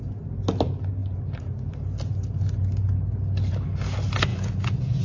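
Rustling and scattered sharp clicks of a ring binder's plastic zip pockets and paper bills being handled, as the pages are turned and cash is taken out, over a steady low hum.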